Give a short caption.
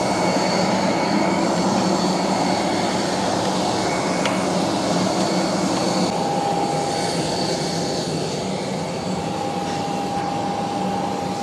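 Jet aircraft running on an airport apron.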